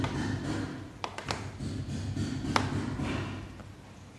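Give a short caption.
Low handling noise with several sharp taps.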